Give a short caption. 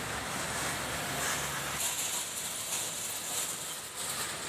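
Engines of airport buses and ground-service vehicles running, with passing vehicle noise. The mix shifts abruptly several times.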